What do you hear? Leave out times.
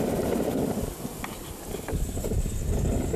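Wind buffeting the microphone in two long gusts, a low rumble that swells and fades, with a couple of faint clicks between the gusts.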